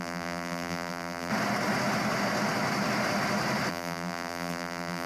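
Ford LN8000 hooklift truck's engine idling steadily.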